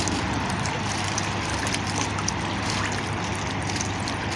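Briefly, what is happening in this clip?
Steady outdoor waterside ambience: an even wash of noise over a continuous low hum.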